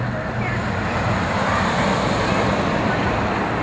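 Steady outdoor background noise, a continuous even wash with a low hum beneath it, cutting in suddenly at the start.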